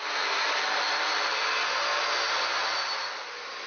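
A handheld electric power tool running steadily during renovation work, a dense whirring noise with a thin high whine. It gets noticeably quieter a little after three seconds in.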